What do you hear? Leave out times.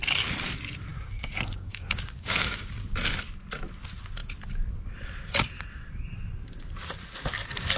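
Dry sticks and wood snapping, cracking and rustling as logs are broken up and fed onto a campfire.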